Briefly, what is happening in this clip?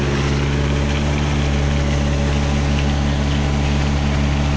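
Diesel engine of a Schwing Stetter SLM 2200 self-loading concrete mixer running steadily.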